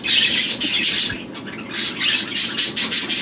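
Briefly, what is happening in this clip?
Budgerigar chattering: a fast, continuous stream of chirps and warbles.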